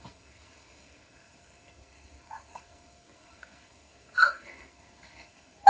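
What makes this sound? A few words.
dog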